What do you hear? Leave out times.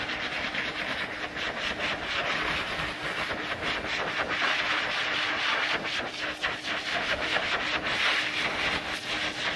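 Pet blaster (high-velocity dog dryer) running steadily, its air jet blowing into a large dog's thick coat: a loud rush of air over a steady motor hum.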